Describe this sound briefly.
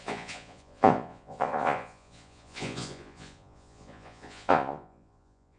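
Cardboard gift box being opened and a ceramic mug unpacked by hand.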